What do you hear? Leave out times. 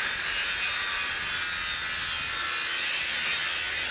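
Angle grinder with a cut-off disc cutting through a rusty steel water pipe: a loud, steady, high grinding screech.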